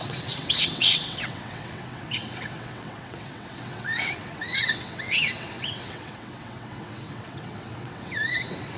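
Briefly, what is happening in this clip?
High-pitched animal chirping.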